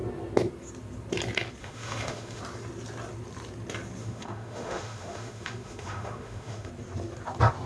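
Hands squeezing and crumbling wet hydrophobic chalk in a bowl of water: soft squishing and crumbling, with a few sharp clicks and knocks, the loudest about half a second in and again near the end.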